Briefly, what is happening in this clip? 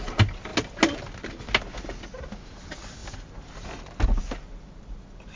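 Cab-over bunk bed of a Vantech Cordo Leaves camper being pulled out and set up: a series of sharp knocks and clicks from its panels.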